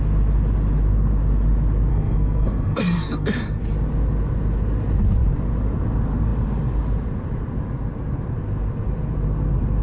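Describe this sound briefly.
Steady low rumble of a car's engine and tyres on asphalt, heard from inside the cabin while driving.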